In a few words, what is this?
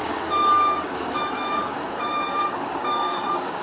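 reversing alarm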